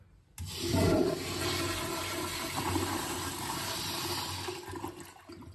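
American Standard commercial toilet flushed by its flush valve: a clack at the very start, then under a second later a sudden loud rush of water through the bowl that holds steady and eases off near the end.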